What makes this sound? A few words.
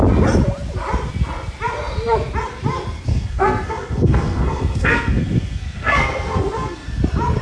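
dog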